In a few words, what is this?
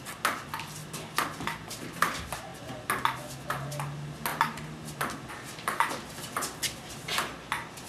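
ping pong ball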